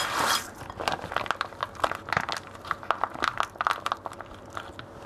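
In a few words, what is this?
knife chopping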